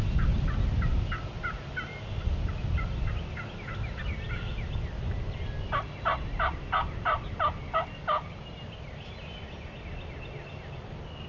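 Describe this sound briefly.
Wild turkey yelping.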